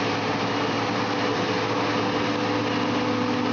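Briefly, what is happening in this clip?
Self-propelled forage harvester running steadily while chopping grass for silage.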